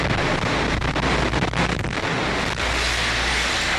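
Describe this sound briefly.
Loud, steady rushing noise on a handheld camcorder's microphone as it is carried on the move.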